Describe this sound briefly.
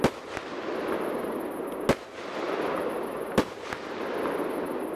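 A 19-shot, 30 mm consumer firework battery (cake) firing.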